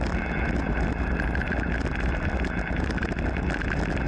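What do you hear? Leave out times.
Mountain bike rolling fast along a gravel trail: continuous tyre crunch and rumble with frequent small rattles and knocks from the bike, and wind buffeting the microphone. A steady high hum runs underneath.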